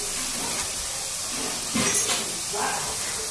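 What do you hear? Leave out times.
Onion-tomato masala sizzling steadily in a stainless steel pressure cooker pot.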